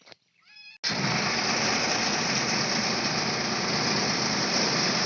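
Six-wheeler truck's diesel engine running steadily, heard loud from inside the cab, cutting in abruptly about half a second in.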